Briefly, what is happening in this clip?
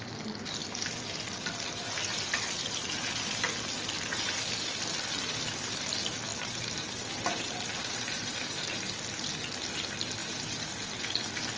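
Flour-coated chicken drumstick shallow-frying in oil in an aluminium kadai on a low flame, sizzling steadily at the half-frying stage.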